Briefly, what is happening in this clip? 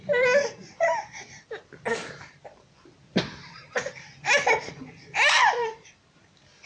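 A baby laughing and babbling in a series of short vocal bursts.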